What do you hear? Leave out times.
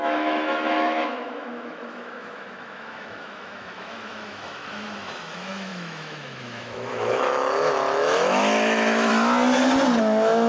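Rally car coming up the stage and accelerating hard past.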